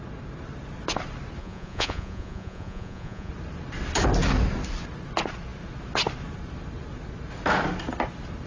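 A door being struck repeatedly: a run of sharp knocks about a second apart, with two heavy thuds, about three and a half seconds in and near seven and a half seconds in, as someone tries to force a locked door open.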